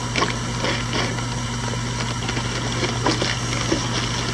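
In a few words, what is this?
handling noise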